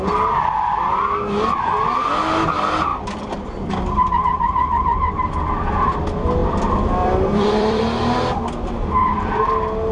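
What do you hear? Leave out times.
Nissan Skyline R34 drift car heard from inside the cabin: the engine revs up and down over and over while the tyres squeal through slides.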